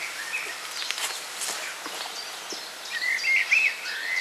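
Outdoor birdsong: a songbird singing short chirping phrases, loudest from about three seconds in. Earlier, a couple of footsteps scuff on loose soil as a person steps down into a dug pit.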